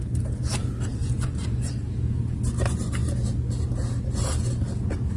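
A hand rubbing and scratching lightly along wooden framing and roof sheathing, a scatter of short, faint scrapes over a steady low hum.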